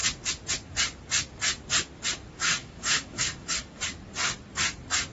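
A sponge wiped in quick repeated strokes over a foam piece, spreading a thin coat of liquid latex. The strokes are soft, faint swishes at about three a second.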